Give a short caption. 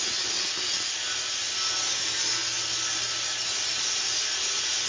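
A handheld electric power tool running under load on the steel railing.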